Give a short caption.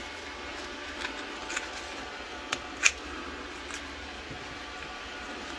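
Scattered small plastic clicks and taps at irregular intervals as a plastic phone clamp is handled and fitted onto a flexible tripod's ball head.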